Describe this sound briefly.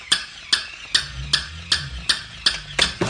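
Steady, even ticking.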